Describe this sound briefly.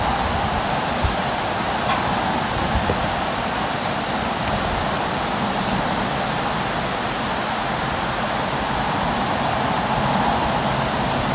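Crickets chirping in a steady chorus.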